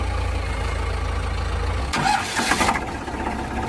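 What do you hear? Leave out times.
Engine running, laid over a toy digger, which itself has no engine. It idles steadily with a low hum.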